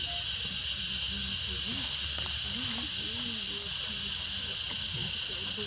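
Steady high-pitched chorus of insects trilling, with one sharp click about three and a half seconds in.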